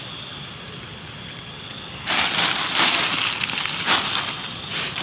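Steady high-pitched insect buzzing, with a few short rustling crunches that begin about two seconds in; the sharpest comes about three seconds in.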